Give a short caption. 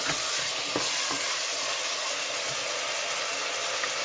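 Chicken pieces sizzling in hot oil in a metal pressure cooker pot, stirred and turned with a wooden spatula that scrapes and knocks against the pot.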